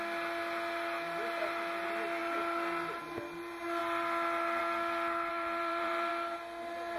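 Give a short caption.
A steady electrical hum holding one pitch with a ladder of overtones, briefly dipping a few times. Faint conversation sits in the background.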